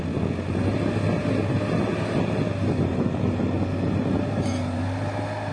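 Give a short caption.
Bobcat S130 skid-steer loader's diesel engine running steadily under load while it scoops soil into its bucket and lifts it, with a held tone that wavers slightly in pitch over the engine hum.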